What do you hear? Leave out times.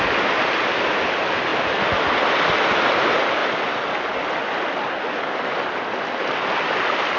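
Surf washing in over shoreline rocks on an incoming tide.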